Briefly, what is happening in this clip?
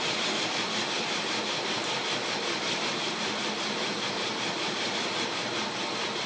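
Accucraft Ruby #5 live steam locomotive running in place, a steady hiss of steam and its butane gas burner.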